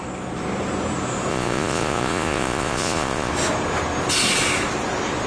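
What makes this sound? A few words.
background noise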